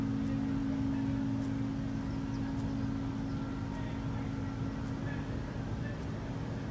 Laurier-Est, Montreal, QC, Canada - Église Saint-Stanislas de Kostka
Recording of Église Saint-Stanislas de Kostka's bells and around traffic at noon.